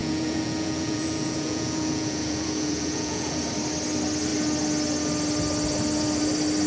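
Steady high-pitched insect drone with a steady low hum beneath it.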